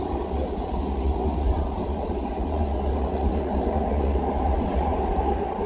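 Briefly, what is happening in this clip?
Kawasaki 7000-series Metro railcar running between stations, heard from inside the car: a steady, loud rumble of wheels and running gear.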